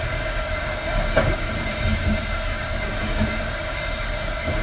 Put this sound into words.
train, Moscow to Voronezh
Railway carriage, WC (toilet) interior
Moscow - Voronezh train.
passenger-train, railroad, railway, train